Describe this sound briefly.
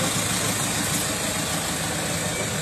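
A large SUV's engine idling steadily, with people talking around it and a few short thumps, likely car doors.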